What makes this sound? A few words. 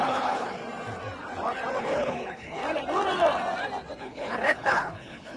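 crowd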